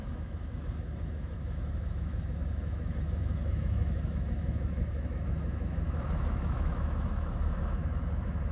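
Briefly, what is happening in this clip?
Diesel engines of two John Deere tractors and a semi truck working hard together as they try to pull the mired trailer out of deep mud, a heavy steady rumble.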